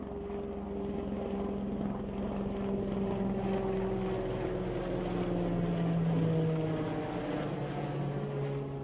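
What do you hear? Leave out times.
Piasecki X-49A compound helicopter flying past at speed: its main rotor and ducted pusher propeller drone with several steady tones that slowly fall in pitch as it goes by. The fall happens again on later passes.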